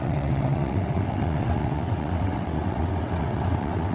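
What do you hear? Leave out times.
Dasmesh 912 combine harvester on a John Deere 5075E 75 hp tractor, its diesel engine and threshing machinery running steadily under working load. It is a continuous, even hum that does not change in pitch.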